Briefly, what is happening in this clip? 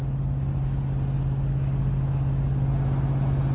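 A steady, unbroken low engine hum with a wash of noise over it.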